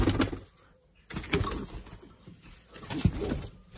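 Domestic pigeons cooing in a loft, with a few sharp knocks and rustles from the birds and their wooden boxes.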